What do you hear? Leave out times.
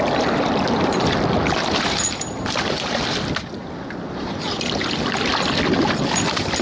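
Water splashing and sloshing around a fishing kayak as a hooked bass thrashes at the surface beside it. Two sharp knocks.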